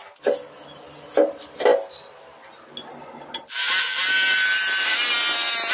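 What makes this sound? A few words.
electric drill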